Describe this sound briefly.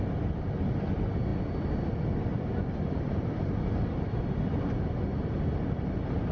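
Steady roar inside an Airbus A330-200's cabin on final approach.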